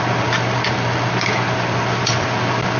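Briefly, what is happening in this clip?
Broth of ground chicken, cauliflower and glass noodles simmering and sizzling in a stainless steel skillet, over a steady low hum.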